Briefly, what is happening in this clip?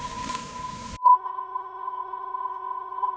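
Bars-and-tone test signal.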